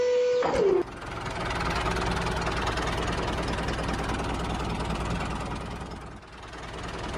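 A steady high tone about a second long slides down in pitch and stops, then a tractor engine runs steadily. The engine fades briefly about six and a half seconds in and comes back.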